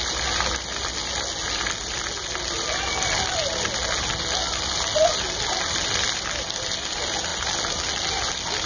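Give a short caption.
Splash-pad fountain jets spraying and pattering down onto wet rubber ground, a steady rain-like hiss, with children's voices and shouts in the background.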